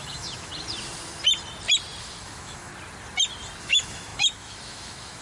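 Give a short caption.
American avocets calling: short, sharp, high notes given singly or in quick runs of two or three, at irregular intervals throughout.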